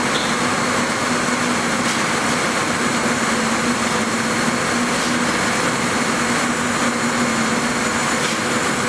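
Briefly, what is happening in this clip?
Ring spinning frames with compact-spinning suction running in a spinning mill: a steady, loud whirring hiss with a low hum underneath.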